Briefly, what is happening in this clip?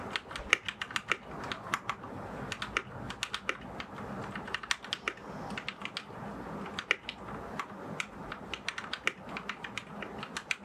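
Typing on a Royal Kludge RK71 compact mechanical keyboard: a steady stream of irregular keystroke clacks.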